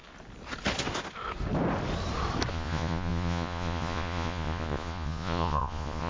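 Wind buffeting an action camera's microphone on a skier at speed through powder: a few sharp knocks and snow hiss from turning, then about two seconds in a loud, steady low rumble of wind takes over as the run straightens out.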